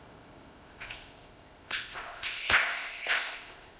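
Jump rope swishing and slapping against the gym's rubber mat about five times at uneven spacing, the loudest slap, with a dull thud, a little before three seconds in.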